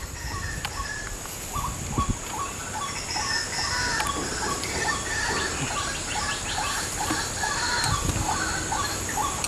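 Birds calling noisily in a run of short repeated chirps, several a second and getting busier, over a steady high-pitched hiss. The calls are taken for birds disturbed by a hunter shooting nearby.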